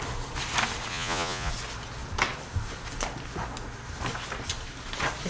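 Sheets of paper rustling and crackling as they are handled, shuffled and passed across a table, in irregular short bursts.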